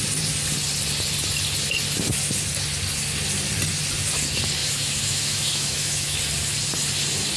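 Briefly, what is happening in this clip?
Oil sizzling faintly in a pan, a steady hiss under a low hum, with a few light clicks and taps as the fried fish is picked apart on a glass plate.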